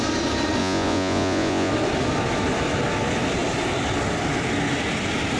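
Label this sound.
jet engine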